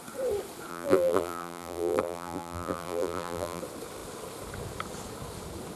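Dal poured into an aluminium pot and stirred with a wooden spatula, giving a few sharp knocks of wood against the pot between about a half and two and a half seconds in, then settling to a steady background.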